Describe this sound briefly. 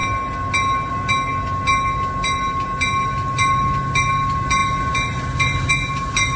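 Metra commuter train passing.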